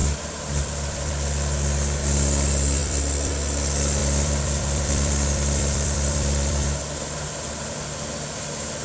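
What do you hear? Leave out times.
Mahindra 575 DI tractor's four-cylinder diesel engine working under the load of a heavily loaded sugarcane trolley.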